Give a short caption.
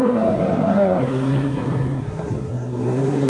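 Sand rail dune buggy engines revving, their pitch rising and falling over and over as the throttle opens and closes.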